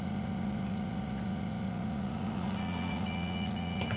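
Motherboard speaker giving POST beeps: about five short, high beeps in quick succession, starting a little over two and a half seconds in, over a steady low hum. This is the ASRock B85M Pro4 board's beep code, which the repairer hears as a sign of a memory problem.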